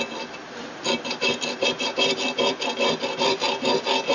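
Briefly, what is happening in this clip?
Quick, repeated scraping and rubbing strokes on a loudspeaker basket, cleaning off the residue of the old foam surround and its glue.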